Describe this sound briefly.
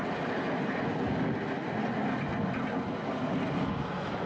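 2005 Bobcat S300 skid steer's diesel engine running hard as the machine drives and turns on gravel, with a steady whine over the engine noise.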